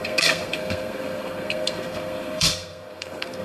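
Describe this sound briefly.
Metal hand tools clinking and clanking against a steel checker-plate workbench and a motorcycle's bolts.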